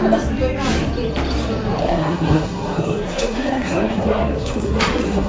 tea, cafe Čajek, slovenska ulica, maribor - one of the afternoons
Maribor, Slovenia, 8 January 2015